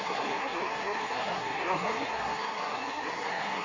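Electric fan running steadily: an even airy noise with a faint low hum.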